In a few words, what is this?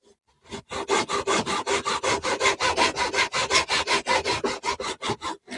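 file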